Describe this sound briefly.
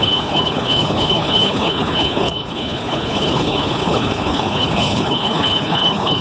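Idling city transit bus, a steady engine rumble.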